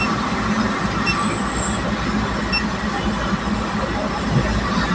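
Steady road and engine noise heard from inside a vehicle cruising on an expressway: an even rush of tyre and wind noise over a low hum and rumble.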